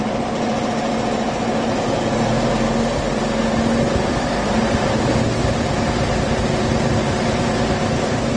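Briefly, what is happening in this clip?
2020 Detroit Diesel DD16 inline-six heavy-truck diesel engine running steadily on a test stand, a used engine that the seller says runs excellent.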